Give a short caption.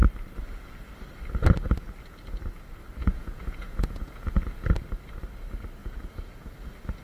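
Mountain bike rolling fast down a rough dirt trail, the bike and camera rattling and knocking over bumps and roots. The ride is peppered with sharper jolts.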